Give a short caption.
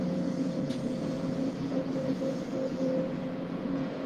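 Busan Metro Line 2 subway train running, heard from inside a passenger car: a steady rumble of wheels on rail with a low hum from the drive.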